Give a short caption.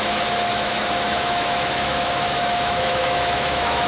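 Passenger boat's engine running steadily under way, under a loud, even rush of wind and churning water, with a thin steady whine held throughout.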